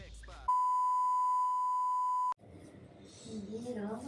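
An edited-in bleep tone: one steady beep about two seconds long that starts and stops abruptly and replaces all other sound while it lasts, like a censor bleep.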